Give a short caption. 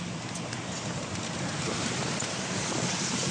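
Small truck's engine running and road noise heard from its open cargo bed while moving, with wind buffeting the microphone. A steady low hum under a constant rush of noise.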